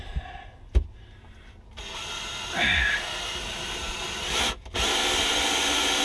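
Power drill driving a screw through a mounting board into a wall stud, starting about two seconds in and spinning up, with a brief stop near the middle before it drives on. A single sharp click about a second in.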